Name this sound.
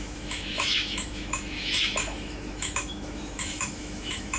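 clicks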